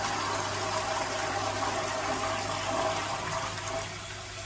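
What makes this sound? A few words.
toilet flush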